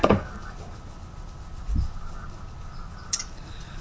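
Plastic knife handle pressed and rubbed into a warmed encaustic wax surface: faint scraping and rubbing, with a few light clicks at the start, a soft thump about halfway and a sharp click near the end.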